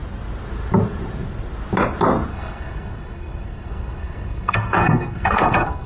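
Sharp knocks and clatter of a removed metal engine cover and a screwdriver being handled and put down on a wooden workbench: a single knock about a second in, two close together near two seconds, and a quick cluster near the end.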